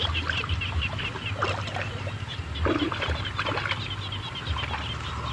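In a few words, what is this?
wildlife chirping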